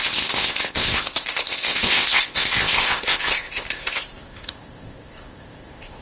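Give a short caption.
A wrapped trading-card pack crinkling and tearing as it is opened.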